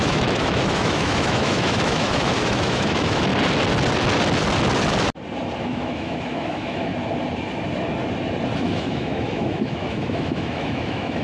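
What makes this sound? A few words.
train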